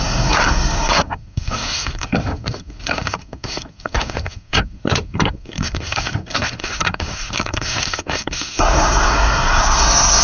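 Footsteps on pavement in the first second, then crisp crackles and clicks of a paper letter being handled, the loudest about five seconds in. From about nine seconds a steady outdoor ambience with an even high-pitched hum sets in.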